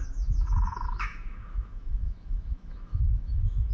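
A woodpecker drumming on wood: a rapid roll of taps lasting about a second, followed by faint bird calls.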